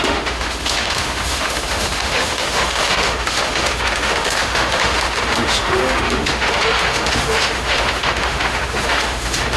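Large paper plan sheets rustling and crinkling as they are handled and rolled up, with irregular crackles throughout.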